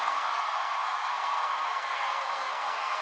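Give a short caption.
Large concert crowd cheering and whooping steadily, with voices close by.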